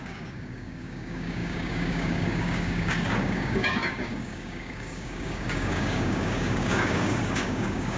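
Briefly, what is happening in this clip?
Hook-lift truck's engine running as its hydraulic arm raises and tips a scrap-metal bin. Several louder noisy bursts of scrap sliding and clattering out of the bin come through over the engine.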